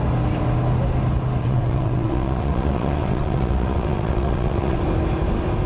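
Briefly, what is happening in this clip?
Diesel railcar running, heard from inside the car: a steady engine hum mixed with rolling noise.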